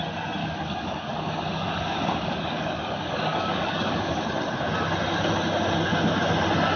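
LiuGong crawler bulldozer's diesel engine running under load, with the noise of its steel tracks, as it pushes a blade full of soil. The sound grows steadily louder as the machine comes closer.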